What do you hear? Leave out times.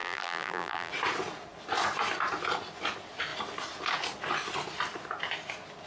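A sheet of paper being folded and creased by hand.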